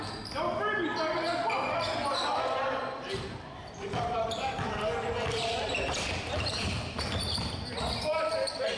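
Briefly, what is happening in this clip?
Basketball bouncing on a hardwood gym floor during play, with players' voices calling out over it, echoing in a large gym.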